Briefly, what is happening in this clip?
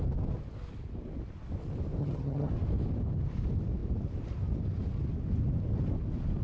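Wind buffeting the microphone aboard a moving boat, a loud low rumble that rises and falls in gusts, over the wash of choppy water.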